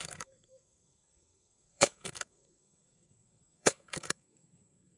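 Three shots from a .22 Brocock Sniper XR Sahara pre-charged pneumatic air rifle, about two seconds apart, each a sharp crack followed by a quick rattle of smaller clicks.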